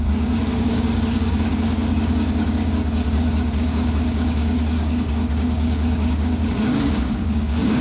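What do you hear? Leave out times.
LS6 V8 running through open headers with no muffler and no turbo.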